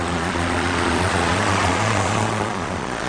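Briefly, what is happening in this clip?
Street traffic.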